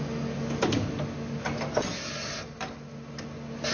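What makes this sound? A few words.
machining centre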